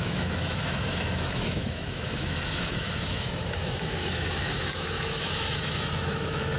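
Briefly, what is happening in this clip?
Claas Lexion 770 combine harvester cutting wheat at close range: its engine and threshing machinery running steadily under load.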